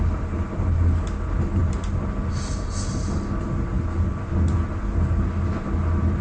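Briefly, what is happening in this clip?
Steady low hum of background room noise.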